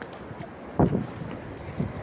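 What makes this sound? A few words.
wind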